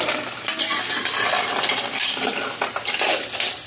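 Green mussels in their shells being stirred in a metal wok with a metal ladle: shells and ladle clattering irregularly against each other and the pan over a steady sizzle.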